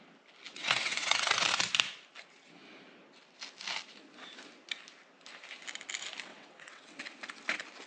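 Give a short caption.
Utility knife slicing through carpet felt on a speaker box panel.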